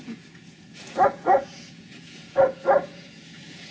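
A dog barking: four short barks in two quick pairs, a little over a second in and again near three seconds.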